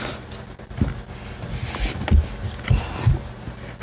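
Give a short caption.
Cloth being handled and rustled on a table, with scattered knocks and clicks.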